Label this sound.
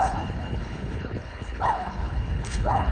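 dog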